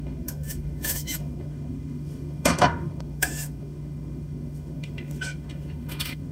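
Metal garlic press squeezing garlic cloves over a bowl of sliced beef: a few short metallic clicks and crunches, the loudest about two seconds in, over a low steady hum.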